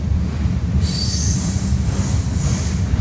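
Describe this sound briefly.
Freight train cars rolling past with a steady low rumble.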